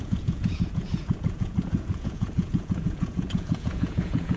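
Boat's outboard motor running at idle, a steady low pulsing of about eight beats a second.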